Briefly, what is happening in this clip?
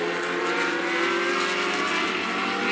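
A pack of historic 1966–1985 Formula 1 cars racing past at full engine noise. Several engines sound at once, their notes rising and falling as the cars go through the corner.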